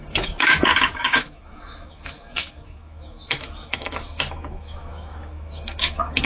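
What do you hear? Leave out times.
Small irregular metallic clicks and taps as the nuts are run onto the studs of a Lambretta gearbox end plate and tightened.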